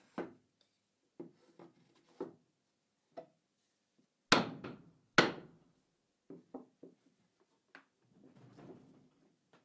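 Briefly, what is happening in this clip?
Wooden holdfasts of oak and maple knocked and set into the dog holes of a wooden workbench: scattered wood-on-wood knocks and clunks.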